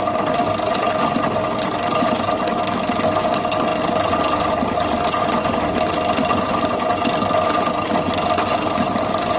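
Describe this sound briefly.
Bakery mixer running at a constant speed, its beater whipping buttercream icing in a steel bowl: an even motor hum with a steady whine.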